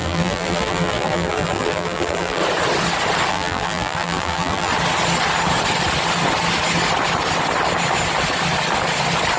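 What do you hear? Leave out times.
Ferry engine running steadily under a rush of wind and water.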